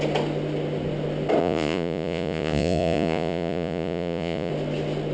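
Steady low electrical hum with a few knocks and clunks of gear being handled during setup. The loudest are a sharp knock about a second in and a dull thump about two and a half seconds in.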